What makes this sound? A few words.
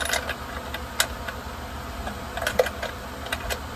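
chainsaw parts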